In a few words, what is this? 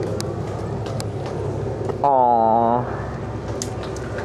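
goat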